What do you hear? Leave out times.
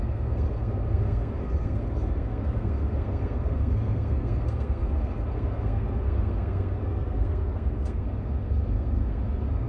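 Steady low rumble inside a car's cabin cruising at highway speed: tyre, road and engine noise.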